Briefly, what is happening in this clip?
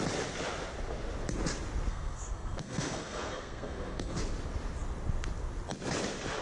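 Firehawk 'One Minute Riot' multi-shot firework firing.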